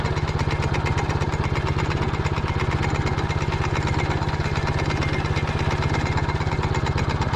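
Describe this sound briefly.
Motor Sich walk-behind tractor's engine running steadily.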